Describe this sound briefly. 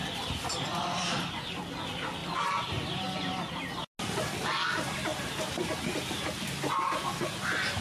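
Chickens clucking, several short calls spread through.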